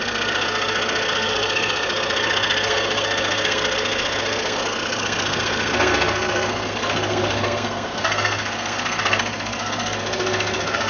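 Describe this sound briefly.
Scroll saw running steadily, its blade cutting into a 1.5-inch square wooden post.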